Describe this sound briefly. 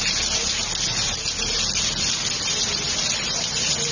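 Heavy rain falling steadily, a dense hiss of drops hitting the ground.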